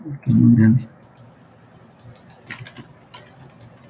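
Several faint, scattered computer mouse clicks, with a short low hum from a voice about half a second in.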